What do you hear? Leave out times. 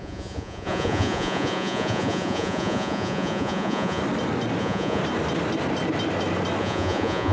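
Double-stack intermodal freight cars rolling past on the rails.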